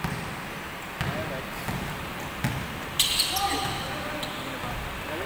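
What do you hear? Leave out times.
Basketball bouncing on a wooden indoor court during play, with short high sneaker squeaks scattered through it.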